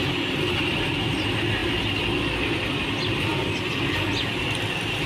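Steady background hum and hiss with a few faint clicks from a handheld RJ45 crimping tool being handled.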